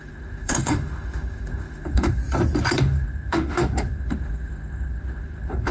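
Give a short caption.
Adjustable spanner working a bolt on a car's metal dash frame.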